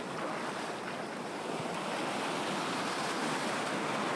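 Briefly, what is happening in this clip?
Ocean surf washing in around the feet with waves breaking, and wind blowing over the microphone: a steady rushing noise.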